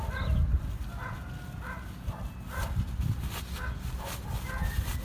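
An animal calling over and over in short pitched yelps, about two a second, over a low rumble. A few sharp crinkles of a plastic bag being handled come in the middle.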